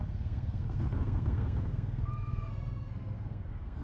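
Busy street-market noise: a steady low rumble, with a raised voice calling out briefly about halfway through.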